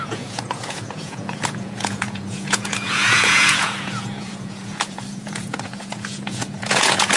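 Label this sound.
heat gun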